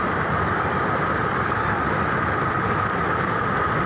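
Floodwater pouring over an overflowing anicut (small concrete check dam), a steady loud rush of falling and churning water.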